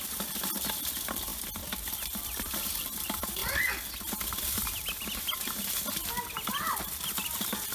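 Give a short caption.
Pekin ducklings crowded in a metal basin: a dense, steady patter of small taps from their feet and bills on the metal.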